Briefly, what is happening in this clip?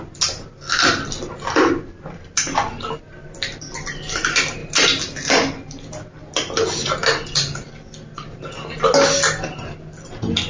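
Hand-eating sounds: fingers mixing rice with curry on a plate and wet chewing and mouth smacks, heard as a steady run of short wet clicks.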